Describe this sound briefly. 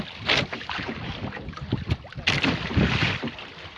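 Wind buffeting the microphone and choppy sea water splashing around an outrigger boat, in uneven surges.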